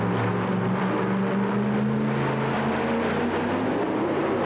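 Super modified two-wheel-drive Dodge pulling truck's engine running hard at high revs under load, dragging a weight-transfer sled; its pitch shifts as it pulls.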